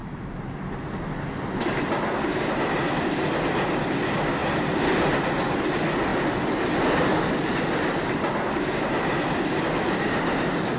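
Elevated subway train running on steel tracks: a steady rumble that gets louder about one and a half seconds in, with a thin steady squeal above it.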